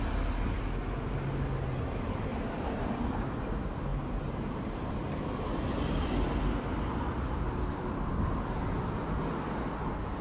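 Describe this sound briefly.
Busy city road traffic: cars and vans driving past close by, a steady mix of engine rumble and tyre noise.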